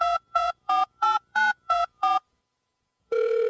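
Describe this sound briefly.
Telephone keypad dialing.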